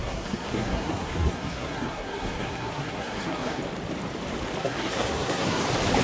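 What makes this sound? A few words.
waves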